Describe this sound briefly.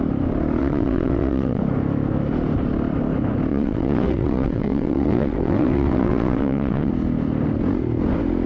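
Yamaha YZ450FX four-stroke single-cylinder dirt bike engine running under load on trail, its pitch rising and falling with the throttle.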